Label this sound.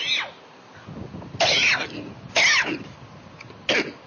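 cough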